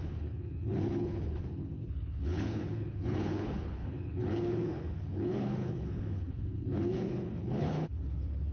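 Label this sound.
car engine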